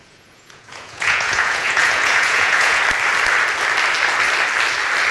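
Audience applauding, starting suddenly about a second in after a brief quiet and continuing steadily.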